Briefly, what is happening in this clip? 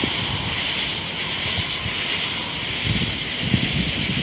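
Night insect chorus: a steady high, pulsing buzz of crickets and other insects.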